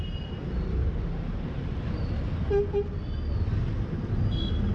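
Busy city street traffic with a steady rumble of engines. A vehicle horn gives two short toots close together nearly three seconds in, and fainter, higher horn beeps sound now and then.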